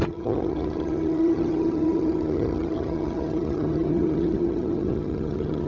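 Steady machinery hum in an industrial plant, with one strong steady tone and fainter higher ones over it, and a single sharp knock about a quarter second in.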